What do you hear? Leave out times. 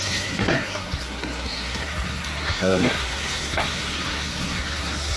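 Sliced garlic sizzling steadily in hot olive oil in a wok, with a few sharp clicks and knocks from utensils and stirring.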